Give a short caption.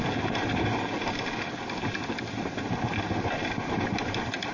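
Bike rolling down a rough dirt road: a steady running noise with frequent short rattles and knocks from the bumpy surface.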